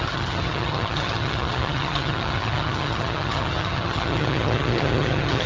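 Steady rain falling, an even hiss of drops. About four seconds in, a low steady hum joins it.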